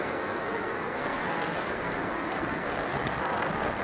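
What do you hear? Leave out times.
Wind rushing steadily over the microphone of a camera riding on an AXN Floater RC plane.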